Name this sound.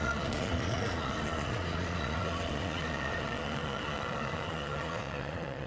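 switcher locomotive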